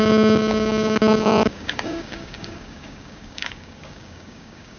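A steady buzzing hum that cuts off suddenly about one and a half seconds in, followed by faint small clicks and light handling of a small plastic bag of screws.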